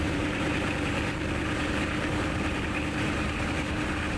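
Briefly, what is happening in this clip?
Steady running noise of a moving passenger train, heard beside an open carriage window: locomotive engine drone and wheels rolling on the rails.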